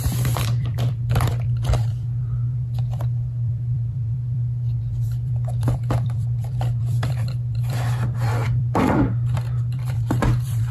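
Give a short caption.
Packaging of a Blu-ray box set being torn open and crinkled by hand. A dense run of sharp rips and crackles gives way to quieter handling.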